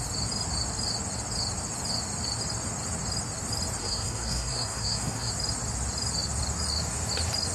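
Insects singing outdoors: a steady high-pitched trill with a second insect's chirp pulsing about two to three times a second, over a low background rumble. A faint tap near the end.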